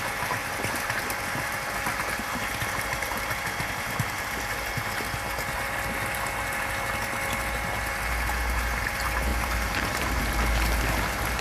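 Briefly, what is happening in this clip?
Garden pond pump or aerator bubbling and trickling at the water's surface, a steady water noise with a faint steady mechanical hum.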